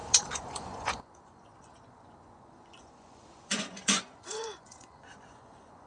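Close-up chewing and eating sounds, crisp clicks and mouth noises, for about the first second, then cut off suddenly to quiet outdoor ambience. Near the middle come two short sharp sounds and a brief call that rises and falls in pitch.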